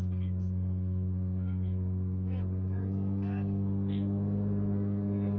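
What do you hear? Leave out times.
Nissan 350Z's 3.5-litre V6 heard from inside the cabin under way, a steady engine note that climbs slowly with speed.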